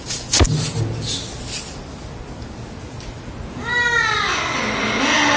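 A cat stuck in the gap of an elevator door gives one long, drawn-out meow, starting about two-thirds of the way through. Earlier, about half a second in, there is a single sharp knock, the loudest sound.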